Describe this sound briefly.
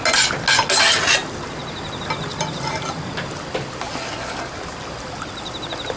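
A fork scraping and pressing crumbly chocolate-coated cookie crumbs into a paper-lined loaf tin.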